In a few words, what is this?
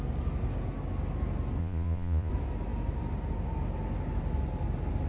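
boat engine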